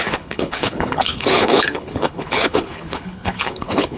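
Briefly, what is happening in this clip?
Close-miked eating of spicy food.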